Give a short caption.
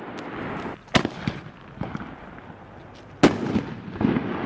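A canister-shell fireworks cake (HoneyBoom Detonator 18) firing in rapid sequence.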